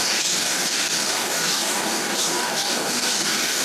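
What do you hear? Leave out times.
Water running steadily in a continuous stream.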